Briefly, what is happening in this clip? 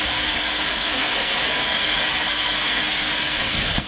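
Bestarc BTC500DP air plasma cutter at 50 amps cutting through 11 mm solid steel plate.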